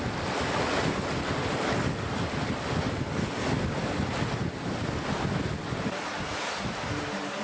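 Wind buffeting the microphone over water rushing and churning in the wake of a sailing boat under way.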